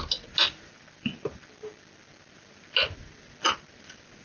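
A few sparse keystrokes on a computer keyboard: single short clicks with pauses of up to a second or more between them.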